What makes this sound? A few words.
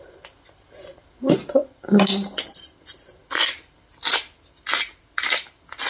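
crumbling food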